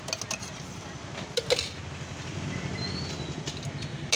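Steady low rumble of street traffic, with a few sharp clinks of steel tins and a spoon at a bhelpuri cart. The loudest is a quick pair of clinks about one and a half seconds in.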